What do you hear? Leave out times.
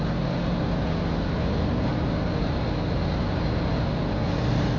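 Steady low rumble of a car's engine and tyres, heard from inside the car as it rolls slowly along.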